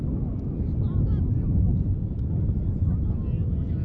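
Wind buffeting the camera microphone, a loud steady low rumble, with faint shouting voices of players on the pitch breaking through about a second in and again near the end.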